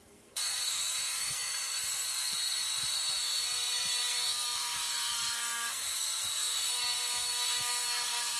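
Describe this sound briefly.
Handheld rotary tool with a small carving bit running at high speed, cutting into a white oak saxophone mouthpiece blank.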